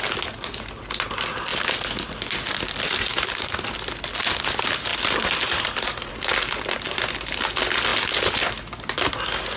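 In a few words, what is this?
cellophane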